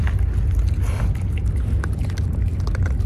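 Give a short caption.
Several raccoon dogs chewing and crunching dry food pellets picked off the ground: many small, irregular crunches and clicks over a steady low rumble.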